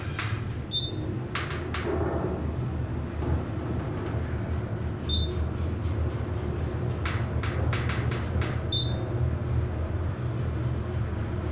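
Modernized Haughton traction elevator car travelling upward, a steady low hum and rumble heard from inside the cab. Four short, faint high beeps come at roughly even spacing, with a few faint clicks.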